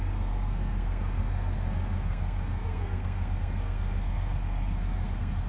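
Motor grader's diesel engine running steadily, its sound deep and even throughout.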